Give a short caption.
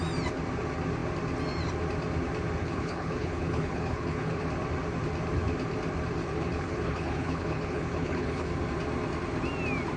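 Mother cat purring steadily as her two-week-old kittens nurse, with a few faint, short, high-pitched kitten squeaks as they jostle and scuffle at the teats.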